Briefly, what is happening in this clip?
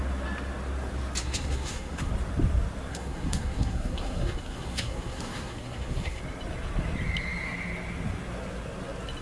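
Sharp metal clicks from a shotgun being handled after cleaning and oiling: a few light clicks early.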